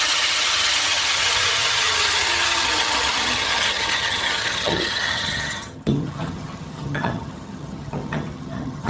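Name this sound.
hand tools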